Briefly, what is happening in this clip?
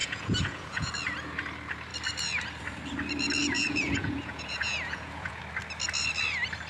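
Animal calls over open farmland.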